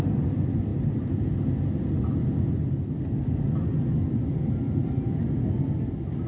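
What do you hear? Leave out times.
Steady low rumble of engine and airflow noise heard inside an airliner's cabin during landing.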